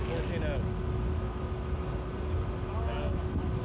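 Low, steady rumble of engines idling as a pickup and a car sit staged on the drag-strip start line, with a steady hum over it. Voices talk nearby in the first second and again about three seconds in.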